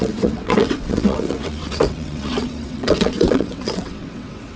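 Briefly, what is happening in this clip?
Plastic pressure washer parts and hose being handled and set down in a cardboard box.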